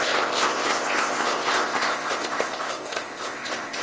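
A room full of people applauding, a dense patter of many hands clapping that eases off a little toward the end.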